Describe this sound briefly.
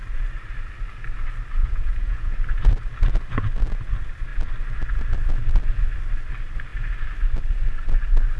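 Mountain bike rolling over rocky dirt singletrack: a steady rumble of wind on the microphone, with scattered knocks and clatter as the tyres and bike hit rocks and bumps.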